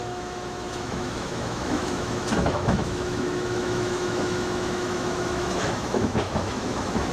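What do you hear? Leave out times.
Electric subway train running.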